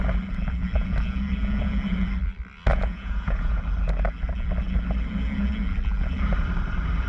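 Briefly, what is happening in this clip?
Mountain bike riding fast down a dirt flow trail, heard from a seatpost-mounted GoPro: a steady rumble and rattle of tyres on packed dirt and gravel and the shaking bike.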